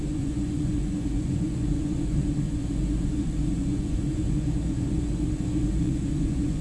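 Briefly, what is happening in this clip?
A steady low droning hum with a held mid-low tone over a deeper rumble, unchanging throughout.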